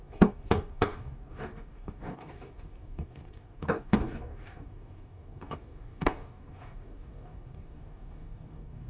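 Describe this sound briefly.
A kitchen knife chopping raw chicken backs into bite-size pieces on a plastic cutting board: irregular knocks of the blade on the board.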